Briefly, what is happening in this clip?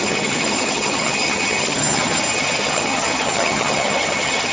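Helicopter turbine engine running: a loud, steady roar with a high whine.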